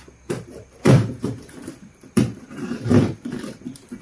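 Box cutter slicing into a taped cardboard box: a few sharp cutting and tearing noises, the loudest about a second in.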